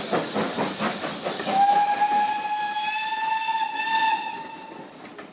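BR Standard Class 4 2-6-0 steam locomotive 76017 working a passenger train: quick exhaust beats, about five a second, then a long blast on its steam whistle about one and a half seconds in, held for about three seconds. The sound fades out near the end.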